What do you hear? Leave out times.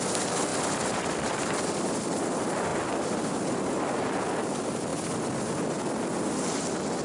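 Steady wind rush buffeting an action camera's microphone as a skier moves downhill, mixed with the hiss of skis sliding over snow.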